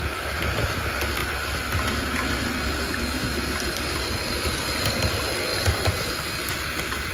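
Bachmann Daisy model diesel railcar running along the track: faint, steady running noise with a few light clicks.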